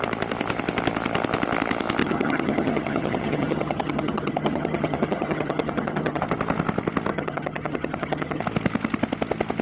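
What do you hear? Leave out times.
Helicopter with a two-bladed main rotor, the rotor beating in rapid, even pulses over a steady low engine hum as it hovers low and sets down on its skids.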